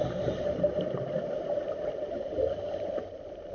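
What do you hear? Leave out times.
Scuba diver breathing through a regulator underwater.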